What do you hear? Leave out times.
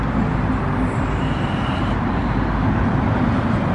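Steady low rumbling background noise outdoors, even throughout with no distinct events.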